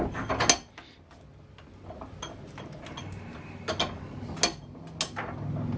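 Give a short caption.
Scattered metallic clicks and knocks of tools and parts being handled on a workbench at a bench vise. Under them.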